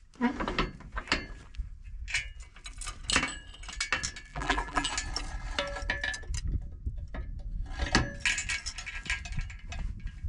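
Steel chain rattling and clinking against the steel drawbar and jack stand of a manure spreader as it is handled, with short metallic rings. The clinking comes in spells, with a pause about six and a half seconds in, over a low rumble.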